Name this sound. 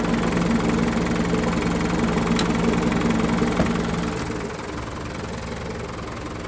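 truck engine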